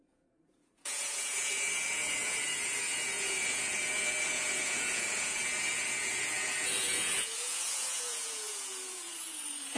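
An electric power tool starts abruptly about half a second in and runs loud and steady with a hissing whine. It is switched off about three-quarters of the way through and winds down with a falling whine. A few sharp knocks come near the end.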